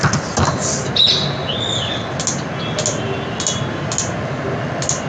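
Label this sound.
computer mouse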